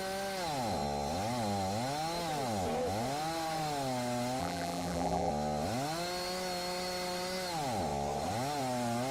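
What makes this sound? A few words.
chainsaw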